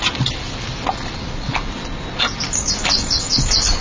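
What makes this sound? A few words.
songbird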